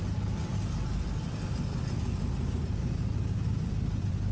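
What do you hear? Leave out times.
Oldsmobile 455 V8 running at idle with an even, steady note.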